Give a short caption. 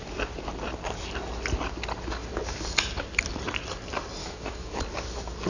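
Close-up eating sounds of two people: biting, crunching and chewing mouthfuls of broccoli, kimchi and grilled fish.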